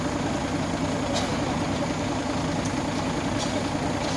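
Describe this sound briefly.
Large truck's engine idling steadily at a low, even rumble.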